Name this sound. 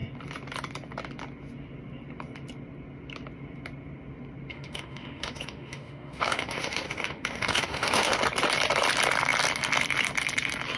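plastic bag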